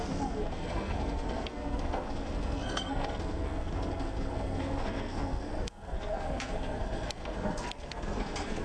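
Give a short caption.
Cabin noise of a Flyer electric trolleybus in motion.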